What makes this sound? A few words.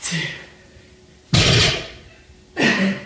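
heavy breathing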